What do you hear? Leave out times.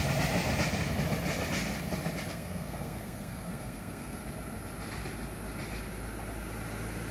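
Train running on the rails: loud, steady rail noise with a low hum underneath.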